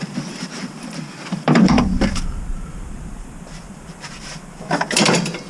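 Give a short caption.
Hands and tools working on the plastic cowl panel and parts under a car's hood: scattered knocks, clicks and rattles of plastic and metal.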